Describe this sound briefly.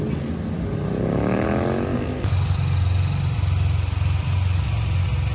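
Motorcycle and three-wheeled motorcycle engines accelerating, their pitch climbing again and again as they rev up, with a steady low engine drone in between.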